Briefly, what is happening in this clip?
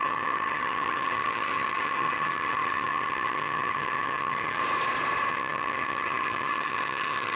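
Electric motor and belt-driven gear reducer of a three-roll plate rolling machine running steadily with a constant whine, turning the rolls through a chain drive as a steel ship plate is rolled into a curve.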